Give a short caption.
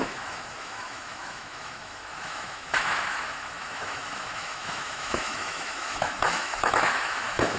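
Ground fountain firework spraying sparks with a steady hiss, broken by scattered sharp crackles and pops.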